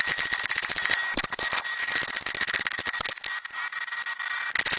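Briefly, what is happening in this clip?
Stick (arc) welding on square steel tubing: the arc crackles and spits as tack welds are laid on the frame's corners.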